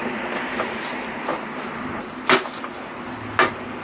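Metal-on-metal clacks as Honda Beat rocker arms are fitted onto the rocker shaft in a steel parts tray: a few light taps, then two sharp knocks about a second apart.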